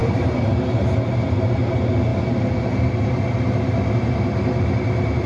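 Centrales Olimpia washing machine's motor running steadily with a low hum, powered through a newly fitted run capacitor that replaced a shorted one.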